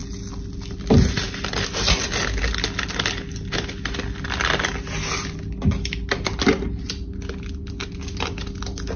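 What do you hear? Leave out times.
Plastic sachets of instant miso soup crinkling as they are torn open and emptied into a bowl.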